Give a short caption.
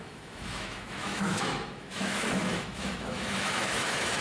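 Pleated woven cloth with black yarn and heavy, shiny metal plates rustling and scraping as it is picked up by hand and its pleats fan out.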